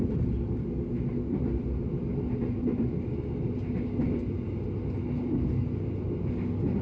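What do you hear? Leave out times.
Lodaya passenger train heard from inside the coach while it runs: a steady rumble of wheels on rail.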